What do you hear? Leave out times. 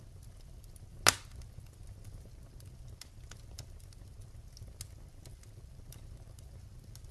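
Wood fire burning in a fireplace: scattered soft crackles and ticks.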